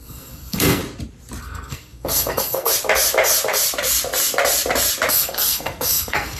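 Hand pump-spray bottle of spray gel squirted rapidly again and again, about three short hissing sprays a second, onto hair. A single sharp click comes about half a second in, before the spraying starts.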